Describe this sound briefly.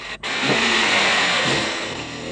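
A car driving past and accelerating.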